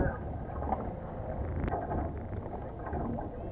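Wind buffeting the microphone and water moving against the hull of a small motorboat lying still on open sea. Faint voices carry from the boats around it.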